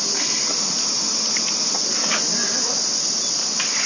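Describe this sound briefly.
Steady high-pitched insect chorus.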